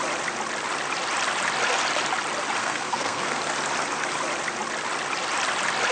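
Small waves lapping and washing gently over a flat sandy shore at the water's edge, a soft even hiss of water that swells and eases slightly.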